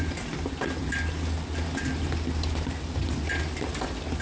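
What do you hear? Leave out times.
Rain drips ticking and pattering irregularly on hard surfaces over a low rumble.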